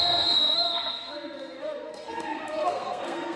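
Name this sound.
volleyball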